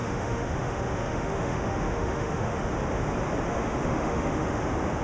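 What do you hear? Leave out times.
Ocean surf: small waves breaking and washing up a flat sandy beach, heard as a steady, even rush of water.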